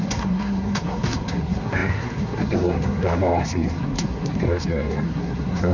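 Steady low hum of a Boeing 737 airliner cabin, with passengers' voices in the background and a few light clicks.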